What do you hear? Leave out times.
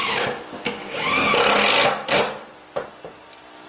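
Cordless drill-driver driving screws through an OSB board into timber battens.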